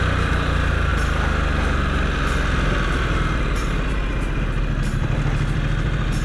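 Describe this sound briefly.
Ducati XDiavel's 1262 cc V-twin running steadily at low revs.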